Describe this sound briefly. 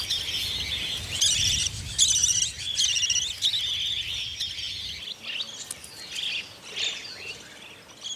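Budgerigars chirping at the nest.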